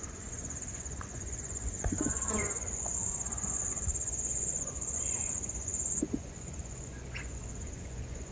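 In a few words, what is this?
insect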